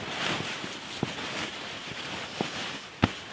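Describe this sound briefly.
Fabric rustling as a fleece garment is handled and pushed into a canvas swag onto a crinkly nylon sleeping bag, in a string of irregular bursts.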